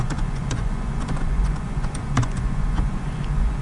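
Typing on a computer keyboard: a dozen or so short, irregular key clicks over a low steady hum.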